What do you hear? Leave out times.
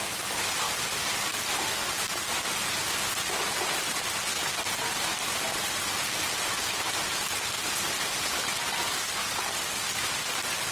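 Steady rain.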